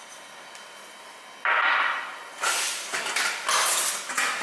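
Ceramic dishes and a stainless steel pot with its lid clattering and clinking as they are taken out of a kitchen cabinet. About one and a half seconds in comes one loud clatter, then several lighter knocks and clinks.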